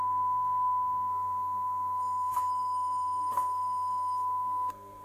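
1 kHz test tone from the control speaker on a car amplifier's output, distorted because the amplifier is being driven into clipping. It carries a row of added overtones. Two faint clicks come in the middle, and about four and a half seconds in it clicks and drops to a quieter tone.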